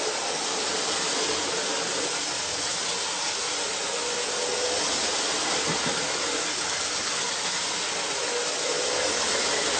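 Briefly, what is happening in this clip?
Motorised Lego-brick model train running on plastic track: the steady whirr of its small electric motors with the wheels rattling over the track.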